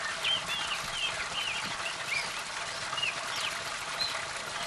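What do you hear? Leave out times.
A small spring cascade pouring off an earth bank into a shallow pool, a steady splashing trickle.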